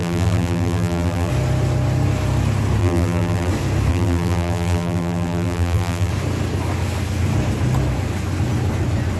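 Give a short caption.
A vehicle engine running steadily: a low, even drone with a rushing noise over it.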